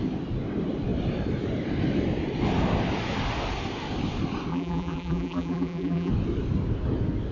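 Strong onshore wind buffeting the microphone in a steady low rumble, over breaking surf; a louder rushing hiss swells about two and a half seconds in and fades over the next two seconds.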